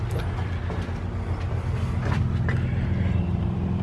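A steady low mechanical hum, like a motor or engine running at a constant speed, with a few faint light knocks.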